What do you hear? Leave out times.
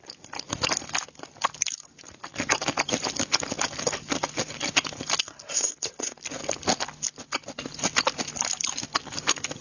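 Close-miked eating of black noodles: slurping and chewing, with many quick wet smacks and clicks of the mouth.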